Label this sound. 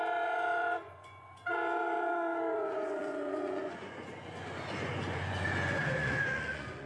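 train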